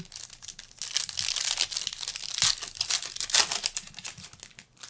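Foil trading-card pack being torn open by hand, the wrapper crinkling and crackling as it is ripped and peeled back.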